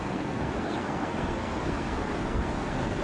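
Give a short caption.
Mediterranean surf breaking and washing up a sandy beach, a steady rushing wash of waves.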